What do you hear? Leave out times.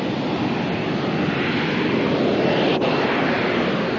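Jet noise from a Sea Harrier's Rolls-Royce Pegasus vectored-thrust turbofan as the aircraft hovers and manoeuvres on jet lift.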